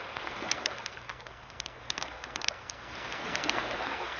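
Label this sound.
campfire and waves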